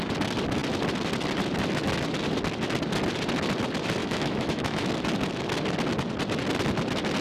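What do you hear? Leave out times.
Loud, steady rush of wind buffeting the microphone on a motorboat cruising at about 40 mph, blended with the sound of the boat running over the water. There are no breaks or changes.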